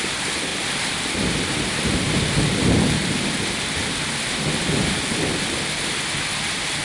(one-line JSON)
{"title": "Calle 29 nro 16A-47 - LLUVIA Y TRUENOS MOCOA 05 ABRIL 2019", "date": "2019-04-05 22:10:00", "description": "Llueve en Mocoa. A dos años de la avalancha que, según cifras oficiales registró más de 350 muertos, y que según las comunidades podrían haber llegado a más de 1.000. Dos años en donde cada vez que llueve de esta manera, la gente no duerme, el trauma persiste. 45 días sin suministro de agua.", "latitude": "1.16", "longitude": "-76.65", "altitude": "652", "timezone": "America/Bogota"}